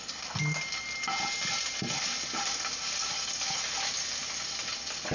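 Butter, garlic and onion sizzling in a nonstick frying pan that the cook judges a little too hot, the pan shaken and stirred with a silicone spatula. A steady high hiss, with a few light knocks of the spatula against the pan.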